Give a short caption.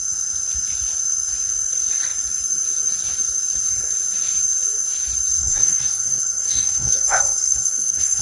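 Young mountain gorillas moving and wrestling in the grass: faint rustling and soft footfalls over a steady high-pitched insect drone.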